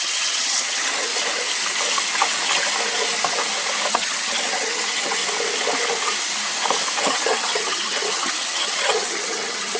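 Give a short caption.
Kitchen tap running into a plastic tub of raw shrimp in a stainless steel sink, a steady splashing hiss.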